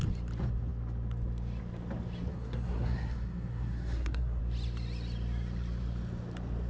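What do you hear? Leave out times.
Sportfishing boat's engine running steadily, a low even drone, with a few scattered clicks and knocks.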